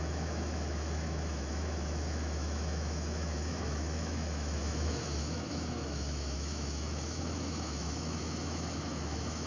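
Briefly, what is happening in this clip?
Pindad Excava 200 excavator at work, its Deutz BF06M2012C diesel engine running steadily with a low hum.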